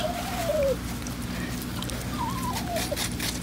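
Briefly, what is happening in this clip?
A dog whining faintly.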